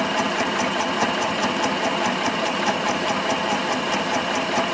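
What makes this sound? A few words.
sewing machine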